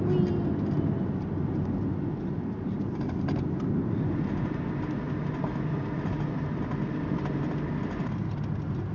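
Car cabin noise while driving: a steady low rumble of engine and tyres on the road, heard from inside the car.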